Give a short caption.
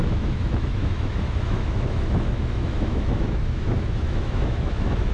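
Wind buffeting the microphone on the open deck of a moving car ferry, over a steady low rumble and the rush of water along the hull.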